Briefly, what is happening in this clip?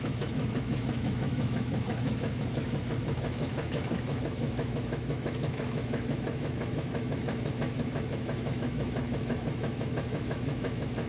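Top-loading washing machine running with water in the tub: a steady, even motor hum that does not change.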